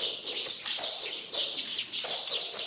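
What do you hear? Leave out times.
Nunchaku whirling through the air.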